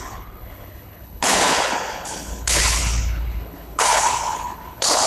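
Badminton rackets striking a shuttlecock during a doubles rally: five sharp hits, each a second or so apart, every one ringing out in a reverberant hall.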